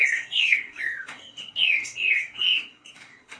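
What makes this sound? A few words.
songbird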